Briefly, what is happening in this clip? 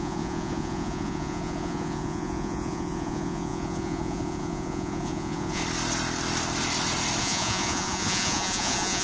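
Tractor-driven wood chipper running with a steady low hum.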